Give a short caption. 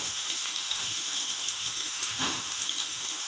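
Masala-coated small fish frying in hot oil in a nonstick pan: a steady sizzle with fine crackling. A few soft knocks come as the pieces are moved about in the pan by hand.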